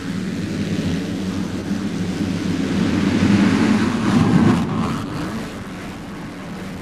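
A full gate of 250cc four-stroke motocross bikes revving together and launching off the start at full throttle, a massed engine noise that swells to its loudest about three to four seconds in, then eases slightly as the pack heads away.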